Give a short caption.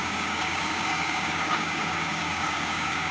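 Belt-driven sawmill bandsaw running steadily while a plank of jati Belanda is fed through and ripped into rafter stock, with a few light knocks scattered through.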